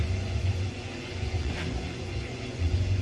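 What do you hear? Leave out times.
Plastic table-fan parts being handled: a few light knocks and clicks.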